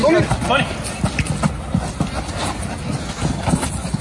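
Football players' running footsteps and ball touches on an artificial-turf pitch: a scatter of soft, irregular thuds, with a shout in the first second.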